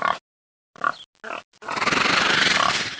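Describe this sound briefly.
Wild boar grunts and squeals: a string of short calls.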